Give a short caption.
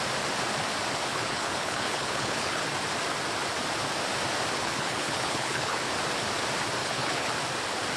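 Waterfall cascading down over rocks, a steady, even rush of falling and splashing water.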